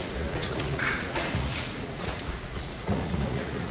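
Crowded hearing-room bustle: scattered footsteps, knocks and paper handling over a low murmur of voices as people stand and move about.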